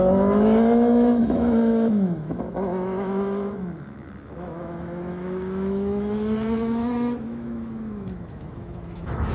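Sport motorcycle engines revving hard. A high engine note is held three times and then falls away as the throttle is closed, the longest hold lasting about three seconds near the end.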